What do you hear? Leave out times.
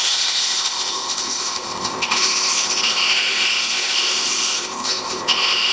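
Epoxy resin blank with iron filings cast inside, spinning on a wood lathe and rough-turned with a carbide-tipped Easy Wood Tools cutter: a steady hissing cut as ribbons of resin peel off. The cut breaks off briefly a few times as the tool lifts or shifts.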